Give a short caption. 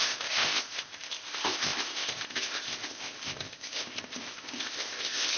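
Clear plastic wrapping bag crinkling and rustling as it is worked off a guitar effects unit.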